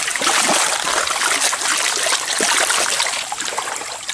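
Shallow water splashing and trickling as a hand reaches into it to pick up an arrowhead, with quick irregular sloshes.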